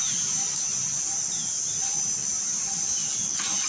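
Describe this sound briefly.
Steady high-pitched insect drone.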